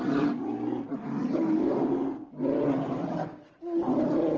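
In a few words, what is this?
animal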